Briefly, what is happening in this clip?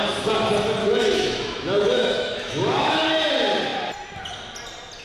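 Basketball bouncing on a hardwood gym floor during a game, with players' and spectators' voices echoing around the hall.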